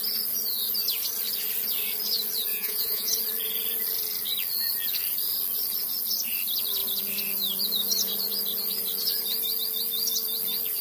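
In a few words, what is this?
electric motor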